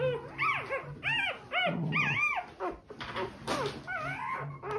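A four-day-old German Shorthaired Pointer puppy crying in a rapid series of short, high cries, each rising then falling in pitch, about three a second, growing weaker after about three seconds. These are distress cries from the puppy as its dewclaws are being removed.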